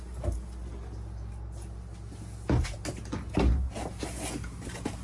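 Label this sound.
door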